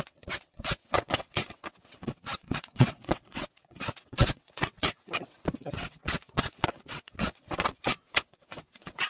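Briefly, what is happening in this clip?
A steel TV modulator casing being handled and taken apart: a dense, irregular run of sharp metal clicks, clinks and scrapes.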